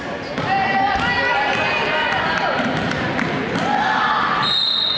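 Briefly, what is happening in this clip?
Basketball game sounds in a reverberant gym: a basketball bouncing on the hardwood floor, with the voices of players and spectators throughout. Several brief high-pitched squeals cut through a few times.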